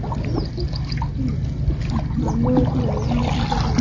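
Wooden canoe paddle working the water, trickling and dripping between strokes, with a louder splashing wash about three and a half seconds in that ends in a sharp knock.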